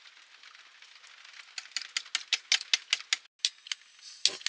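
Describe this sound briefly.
Wooden chopsticks beating eggs in a metal cup: rapid clicking and tapping against the metal, coming in quick runs.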